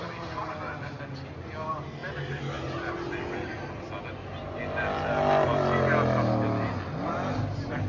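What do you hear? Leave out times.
Several V8-engined racing cars lapping a circuit, passing one after another.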